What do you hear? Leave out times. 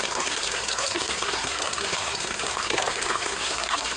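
Small river with a fast stream, water rushing and splashing in a steady, continuous stream.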